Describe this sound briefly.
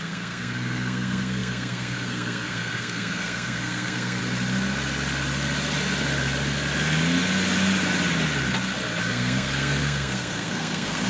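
Land Rover Discovery 2 engine labouring at low speed up a rutted hill, its revs rising and falling again and again as the wheels drop into holes and lose and regain grip, with no centre diff lock so the traction control is doing the work.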